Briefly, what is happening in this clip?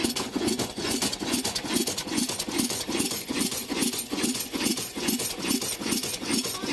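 Old 22 hp stationary diesel engine running with a regular thudding exhaust beat.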